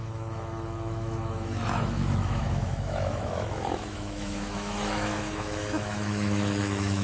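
Small helicopter flying overhead, with a steady engine and rotor drone. It grows louder about one and a half seconds in, and its tones drop a little in pitch about halfway through.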